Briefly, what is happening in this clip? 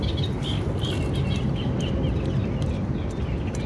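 Wild birds chirping now and then over a steady low background rumble.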